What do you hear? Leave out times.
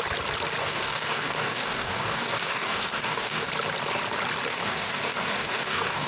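Water running steadily in a small rice-field ditch, an even trickling sound with no breaks.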